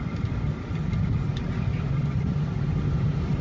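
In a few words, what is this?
truck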